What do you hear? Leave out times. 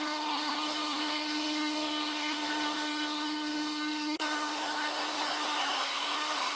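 Ryobi 2 HP variable-speed plunge router running at a steady high speed while it rounds over the edge of a wooden board: a constant high motor whine over a hiss of cutting.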